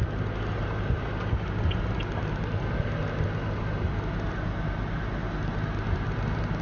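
Steady rumble of road and engine noise inside a moving car's cabin.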